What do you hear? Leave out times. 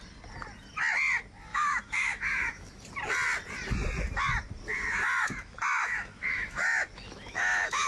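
A flock of house crows cawing, many harsh caws overlapping in busy bursts with short lulls between.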